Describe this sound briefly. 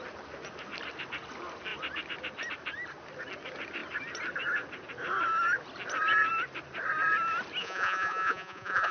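Grebes calling on open water.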